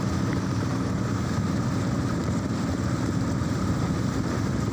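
A motorboat's engine running steadily at an even pitch.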